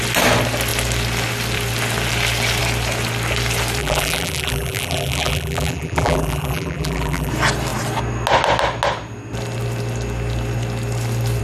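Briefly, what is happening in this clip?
Chopped garlic, chilli and curry leaves frying in hot oil in a nonstick pan.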